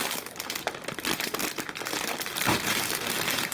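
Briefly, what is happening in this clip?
Plastic and cellophane candy bags full of foil-wrapped chocolate eggs crinkling as hands handle them and work at a twist tie.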